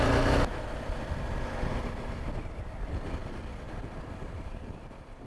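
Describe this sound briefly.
A BMW G310R's single-cylinder engine running on the move, with wind and road noise, heard from the bike.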